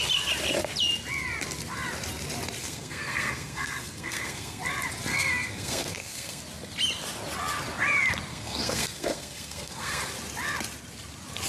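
Crows cawing again and again in short calls, over the rustle and snap of weeds and grass being pulled up by hand.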